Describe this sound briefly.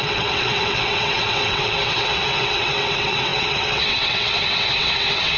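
F-22 Raptor's Pratt & Whitney F119 turbofan engines running: a steady jet whine of several held tones over a constant hiss.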